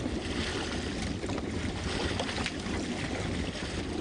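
Wind buffeting the microphone with water rushing along the hull of a dragon boat under paddle, and irregular splashes of paddles striking the water.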